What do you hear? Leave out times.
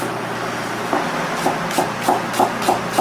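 Chef's knife rapidly slicing a Japanese long green onion (negi) into fine shreds on a plastic cutting board.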